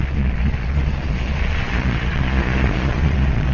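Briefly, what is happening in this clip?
Wind buffeting the microphone on a moving motorcycle, a steady rumble with the bike's engine and road noise beneath it.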